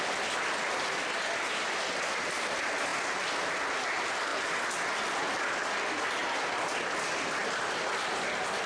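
Audience of students in a large hall applauding, a steady continuous clapping.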